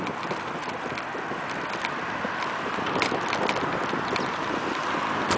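Wind rushing over a bicycle-mounted camera's microphone while riding along a concrete path. Sharp clicks and rattles come from the bike and camera mount jolting over bumps, several of them in the second half.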